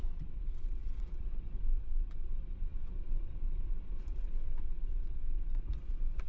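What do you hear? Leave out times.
Diesel engine of a Mitsubishi Fuso Super Great heavy truck idling steadily with a low rumble, heard from inside the stationary cab.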